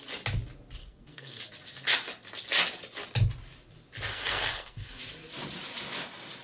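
Trading-card packs and stacks of cards being handled: foil pack wrappers crinkling and cards rustling, with a few dull knocks as a stack of cards is tapped square on the table, about one second and three and a half seconds in.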